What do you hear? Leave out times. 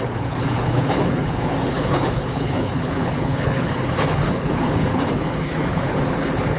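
Train running along the track, heard from inside the car behind the driver's cab. There is a steady rumble of wheels on rail with a low hum, and scattered clicks as the wheels pass over rail joints and points.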